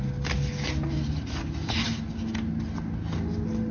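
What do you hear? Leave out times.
A small paper instruction booklet being handled and its pages flipped: a series of short, crisp paper rustles and flicks at irregular intervals.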